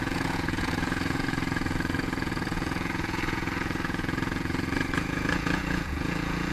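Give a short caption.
ATV engine running close to the mic as the quad rides along a rough snowy track, its drone rising and falling with the throttle.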